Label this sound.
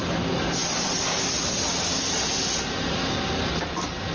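compressed air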